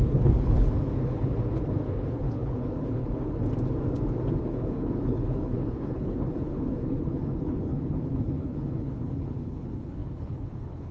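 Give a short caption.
Road and engine noise heard inside a moving car.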